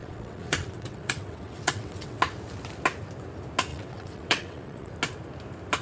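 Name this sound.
wood chopping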